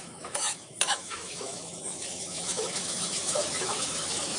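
Bagoong alamang (fermented shrimp paste) frying in oil in a metal pan. A metal spoon scrapes and clicks against the pan a few times in the first second, then a steady sizzle.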